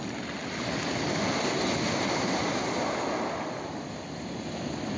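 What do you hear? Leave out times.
Sea waves breaking and washing up over a pebble beach.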